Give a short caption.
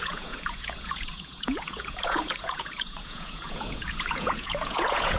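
Shallow river water splashing and dripping as fish are picked out of a gill net.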